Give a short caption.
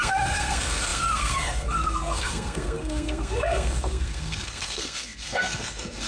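Plastic wrap crinkling and rustling as it is stretched over the mouth of a clay pot and tied down with string, with faint taps of handling.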